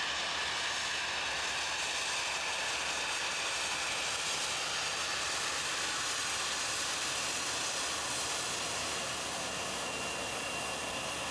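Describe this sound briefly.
Twin rear-mounted GE CF34 turbofans of a Bombardier CRJ700 regional jet running as it lines up and starts its takeoff roll.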